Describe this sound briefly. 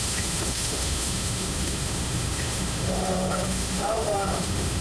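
Chopped onion frying in hot cooking oil, sizzling, with clicks and scrapes of a spatula stirring the pan.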